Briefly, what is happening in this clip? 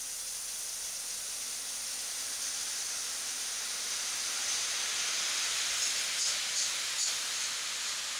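Gravel sliding out of a tipped half-pipe steel tipper body and pouring onto a pile: a steady hiss of running stones.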